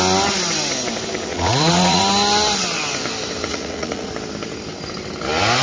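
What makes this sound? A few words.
chainsaw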